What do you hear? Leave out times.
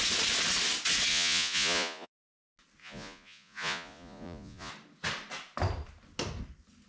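Hand tools knocking and clanking on the body of a Nissan Skyline R33 under dismantling.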